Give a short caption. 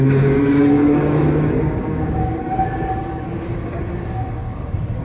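An electric tram's motors whine.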